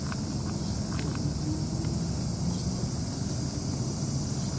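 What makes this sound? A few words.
cat eating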